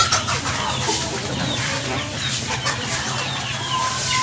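Chickens clucking in the background, with many short high calls, over a steady low hum.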